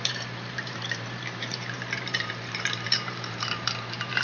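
Homemade lemon juice poured from a plastic pitcher into a tall glass of ice: liquid splashing, with many small scattered clicks of ice against the glass.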